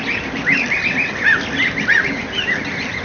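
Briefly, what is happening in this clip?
A flock of Kars geese, the local Turkish breed, calling.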